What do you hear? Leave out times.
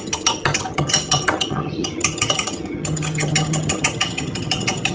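Metal spoon beating a raw egg with salt and pepper in a small glass bowl: a rapid, uneven run of clinks and scrapes against the glass.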